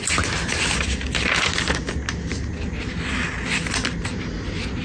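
Pages of an A5 Hobonichi Cousin planner being turned by hand: soft rustling and crinkling of thin paper with printed photos and stickers stuck on, with a few short clicks.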